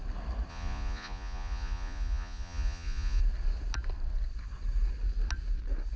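Wind buffeting the microphone, a steady low rumble, with two sharp clicks about a second and a half apart near the middle.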